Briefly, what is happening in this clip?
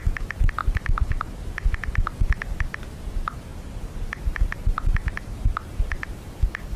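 A dog's paws tapping and pressing on a laptop keyboard and trackpad: quick runs of sharp clicks with soft thumps, in uneven bursts with short pauses.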